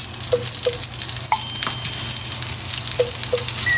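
Mackerel pieces coated in potato starch sizzling and crackling steadily as they pan-fry in a black frying pan. A few faint short pips sound, and a whistle-like tone slides downward at the very end.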